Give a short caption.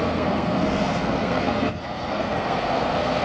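Class 60 diesel locomotives running in a rail yard: a steady mechanical drone.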